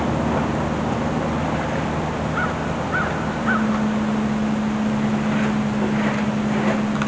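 A crow cawing three times in quick succession, about half a second apart. A steady low hum comes in just after the last caw.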